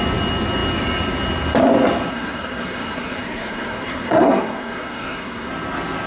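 Squid and meat scoring machine running with a steady hum from its blade rollers and conveyor, broken by two loud clacks about two and a half seconds apart. The low rumble drops away at the first clack.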